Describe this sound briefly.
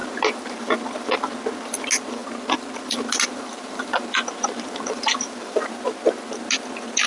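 Close-miked eating by hand.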